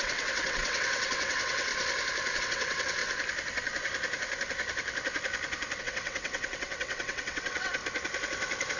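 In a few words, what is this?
helicopter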